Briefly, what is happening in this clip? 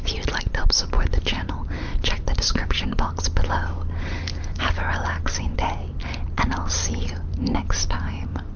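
A woman whispering close to the microphone.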